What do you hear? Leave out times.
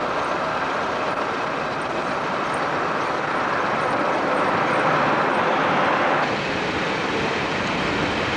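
Street traffic noise.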